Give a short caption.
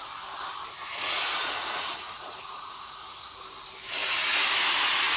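Vacuum cleaner running with its nozzle worked over a cat's fur.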